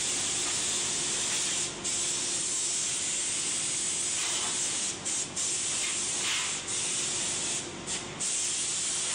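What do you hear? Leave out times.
Woodworking machinery running in a timber joinery workshop: a loud, steady rushing hiss over a low hum, its character changing abruptly a few times.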